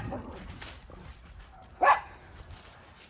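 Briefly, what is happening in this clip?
Cavalier King Charles Spaniels barking: two short, separate barks.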